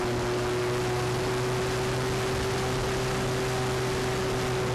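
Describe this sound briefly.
Electric motor and propeller of a Durafly T-28 Trojan RC model plane running steadily in flight, heard very close from a camera mounted on the plane: a loud, steady whine over rushing air noise.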